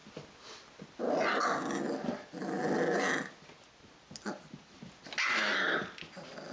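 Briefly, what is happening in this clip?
22-day-old Rhodesian Ridgeback puppies growling as they play-wrestle, in four short loud bouts of growls, with quieter grumbles and soft scuffling between.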